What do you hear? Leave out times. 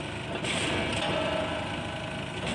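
Sonalika DI 750 tractor engine running steadily while it drives the hydraulic ram that tips the trolley bed to dump its load of earth.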